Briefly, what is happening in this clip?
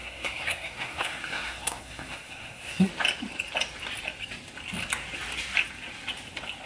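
Close-up eating sounds of a seafood boil being chewed.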